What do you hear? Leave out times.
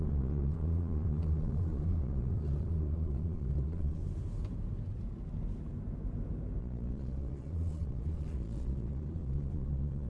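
In-cabin sound of a 2023 Suzuki Swift's 1.2-litre petrol mild-hybrid engine and tyres.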